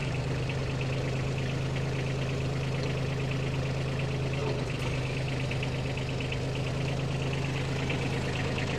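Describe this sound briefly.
Kubota B2401 compact tractor's three-cylinder diesel engine running steadily, a low even hum with a fast light diesel clatter over it.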